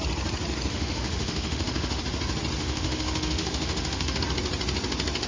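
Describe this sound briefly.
Boat engine running steadily, a fast even beat of firing pulses with a heavy low rumble.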